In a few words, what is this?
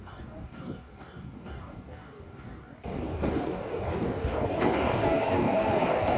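train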